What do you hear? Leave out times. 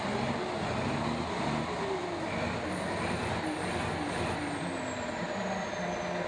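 Tatra trial truck's diesel engine revving and labouring through a steep off-road section, its note rising and falling.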